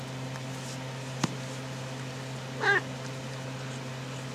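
A young RagaMuffin kitten gives one short meow about three seconds in. A single sharp click comes one and a half seconds in, over a steady low hum.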